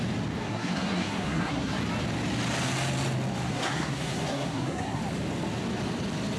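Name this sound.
race car engine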